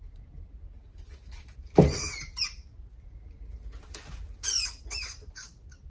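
Rat pup squealing as a ball python seizes and coils around it: a burst of high-pitched squeals about two seconds in, the first with a dull thud under it, then three or four more short squeals near the end.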